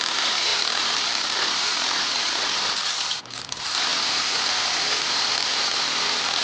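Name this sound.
background noise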